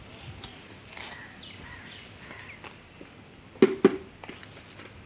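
Two sharp clicks about a quarter second apart, a little past the middle, as the Mahindra Gusto scooter's seat is unlatched and lifted open.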